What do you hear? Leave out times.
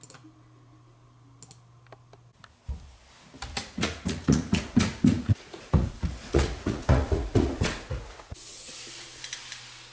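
Footsteps of someone in socks going up wooden stairs.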